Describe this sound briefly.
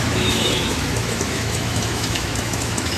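Steady rain hiss mixed with city traffic on a flooded road: vehicle engines running and tyres swishing through standing water as a city bus and other vehicles pass.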